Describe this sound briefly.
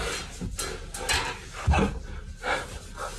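A man breathing and gasping in short, breathy bursts.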